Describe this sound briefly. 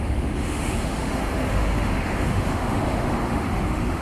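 Road traffic: cars passing with steady engine and tyre noise.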